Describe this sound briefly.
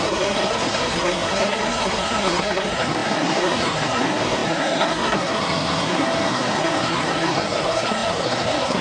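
Helicopter in flight heard from inside its cabin: its engine and rotor make a steady, loud noise with several steady whining tones held through it.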